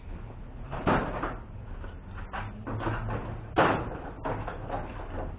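Steel C-clamps being handled and set down against a metal workbench and clamped rods as a second clamp is fitted: two sharp knocks, the second louder, among lighter clicks and rattles.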